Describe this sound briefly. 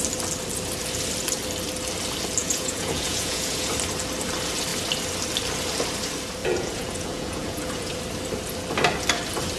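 Breaded potato cheese balls frying in shallow oil, a steady sizzle and crackle. A metal spoon clinks and scrapes in the pan now and then as the balls are turned.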